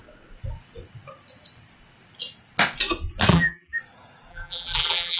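Trading cards being handled in clear plastic sleeves and a rigid top loader: small scattered clicks, two sharp clicks about two and a half seconds in, then a run of crackling plastic rustle near the end.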